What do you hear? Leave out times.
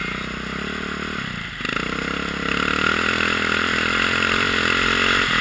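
Honda XR650R's single-cylinder four-stroke engine idling with a steady low beat.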